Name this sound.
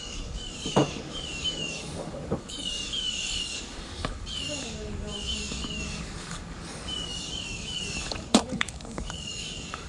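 bird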